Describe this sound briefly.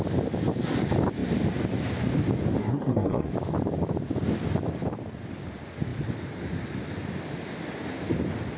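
Mediterranean sea waves breaking and washing over a rocky shore in surges.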